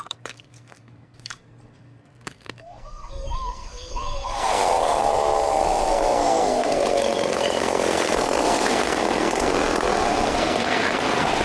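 A few crunching bites of chewing. Then, about four and a half seconds in, a chainsaw comes in loud and runs on steadily, its pitch slowly sinking and then rising again.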